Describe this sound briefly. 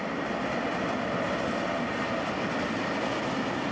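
A train drawing near.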